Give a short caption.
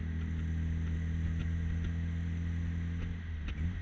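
The 1958 MGA Twin Cam's modified twin-cam four-cylinder engine pulls steadily at cruising speed, heard from the open cockpit with wind noise.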